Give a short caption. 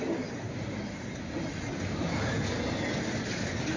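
Norfolk Southern double-stack intermodal freight train rolling past: a steady rumble and rattle of steel wheels on the rail, with clickety-clack and scattered clanks from the container cars.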